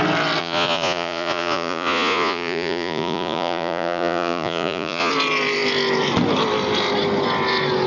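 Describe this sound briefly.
Trans-Am race cars running at speed past on the straight, one after another. Each engine note falls in pitch as the car goes by, and several cars pass in succession.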